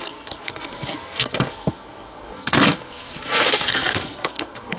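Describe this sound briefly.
Handling noise from an old leather camera case being turned over and moved by hand: scattered knocks and scuffs.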